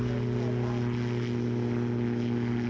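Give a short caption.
Kestrel Hawk ultralight's engine and propeller running with a steady, unchanging pitch.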